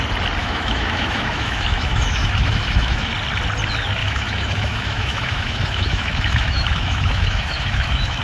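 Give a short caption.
Water trickling steadily, with a low rumble underneath.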